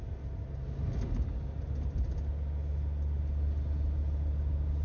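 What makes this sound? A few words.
car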